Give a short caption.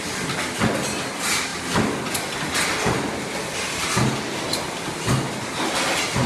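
Sheet-metal forming machinery running: a steady mechanical clatter from roll-forming lines.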